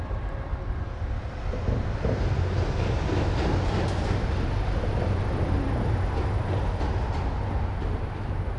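Steady rumble of road traffic crossing the highway bridge overhead, swelling a little about one and a half seconds in.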